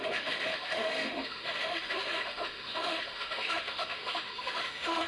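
Toilet flushing, heard over a phone line: a steady rush of water as the bowl empties and drains without clogging.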